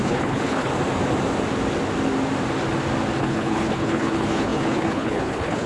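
Steady rush of wind and water on the deck of a ship under way, with a faint low hum from the ship coming in for a few seconds partway through.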